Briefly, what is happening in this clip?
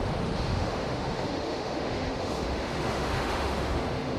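Steady rushing of sea surf breaking on a beach.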